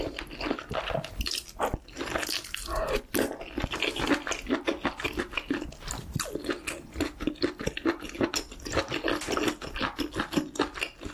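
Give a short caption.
Close-miked eating sounds of octopus hot pot with chewy jjolmyeon noodles.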